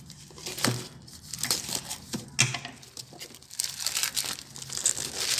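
Crinkly plastic wrapping being torn and pulled off a box by hand, with irregular crackling and tearing that grows busier from about one and a half seconds in.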